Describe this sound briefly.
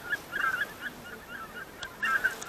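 Greater white-fronted geese calling: a quick, uneven run of short, high-pitched honks, several birds overlapping.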